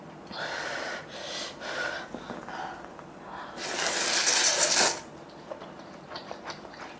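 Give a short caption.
A person slurping instant ramyeon noodles in noisy pulls.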